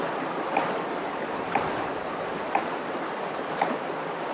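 Knife strokes on a cutting board while slicing a red bell pepper: one sharp knock about once a second. A river's steady rush runs underneath.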